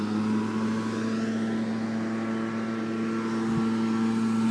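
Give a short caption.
An engine running at a steady pitch.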